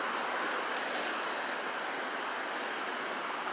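Road traffic on a busy city street: a steady wash of engine and tyre noise from passing cars and trucks.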